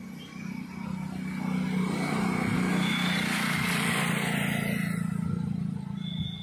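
A motor vehicle's engine passing by: the sound swells to a peak about halfway through, then fades away near the end.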